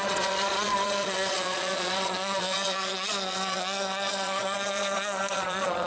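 Small two-stroke engine of a radio-controlled racing boat running at full throttle as the boat planes across the water: a steady high-pitched drone that holds its pitch, wavering slightly as the hull skips.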